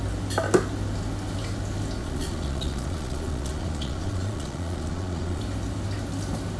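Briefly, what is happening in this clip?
Pork in a sauce simmering in a wok: faint bubbling over a steady low hum.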